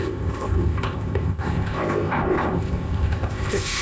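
A few light metal clicks and scrapes from a hex key and the sheet-metal belt guard on a jointer stand as the guard is unbolted and handled, over a low steady rumble.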